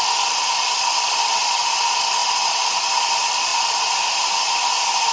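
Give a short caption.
EXAIR 2-inch Super Air Amplifier blowing compressed air with its intake blocked by hand, so it runs on the supply air alone with no entrained air. The sound is a loud, steady rush of air with a steady whistle running through it.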